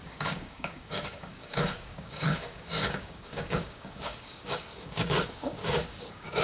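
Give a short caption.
Hand-pushed wood chisels paring chestnut wood.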